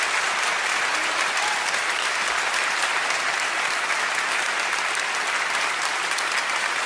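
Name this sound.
audience applause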